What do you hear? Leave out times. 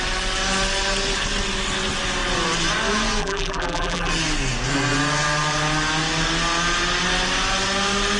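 Suzuki Swift Sport's four-cylinder race engine at a race start.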